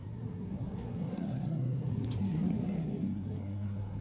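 Steady low engine hum that grows louder around the middle and eases off toward the end.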